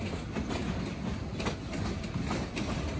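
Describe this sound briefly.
Passenger train running along the track: a steady rumble with many sharp clicks and clacks of the wheels over the rails.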